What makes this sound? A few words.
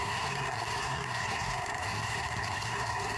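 drag engine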